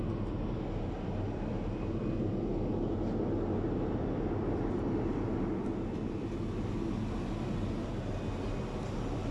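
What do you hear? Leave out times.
Boeing 787-8 Dreamliner cabin noise in flight: a steady, even rumble of the engines and airflow, heard from inside the passenger cabin.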